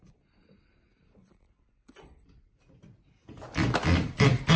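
Light clicks and knocks as a steel TV mount bracket is handled against the wall. About three and a half seconds in, a Milwaukee Fuel cordless driver starts loud, driving a lag bolt through the bracket into a wall stud.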